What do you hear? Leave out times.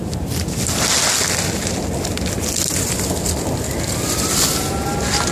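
Footsteps and brushing through dry scrub.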